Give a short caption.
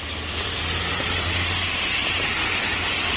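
Rain falling on the leaves and ground under trees, a steady hiss with the patter of separate drops.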